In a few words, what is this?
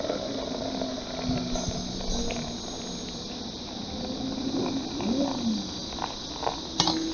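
pouring water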